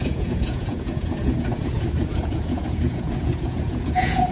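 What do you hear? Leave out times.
Steam traction engine running past at walking pace.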